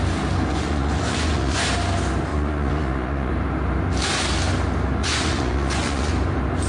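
Short rustling swishes of plastic bag and tinsel being batted and rolled in by playing kittens, a few close together with the loudest past the middle, over a steady low hum.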